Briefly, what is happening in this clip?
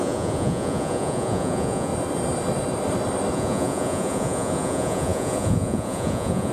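United Airbus A320-family jet airliner landing: a steady, continuous jet engine noise through the approach, flare and rollout on the runway.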